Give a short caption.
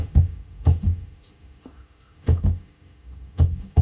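Polymer clay cane being rolled by hand on a work mat. Its palms and the clay log bump the mat in an irregular series of about ten dull knocks as the cane is reduced and lengthened.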